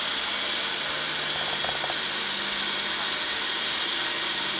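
Telex ACC-4000 cassette duplicator running as it copies cassettes, a steady motor and tape-transport hum over hiss. A few faint ticks come about two seconds in.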